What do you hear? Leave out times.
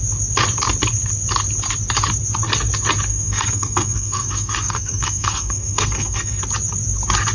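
Clear slime with makeup mixed in, being kneaded and pressed flat by hand: faint, irregular sticky clicks and crackles.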